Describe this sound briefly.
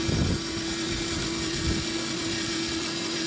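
Electric drive motor and gearbox of a ride-on toy Mercedes whining steadily at an even pitch as the little car rolls along, with a few dull thumps.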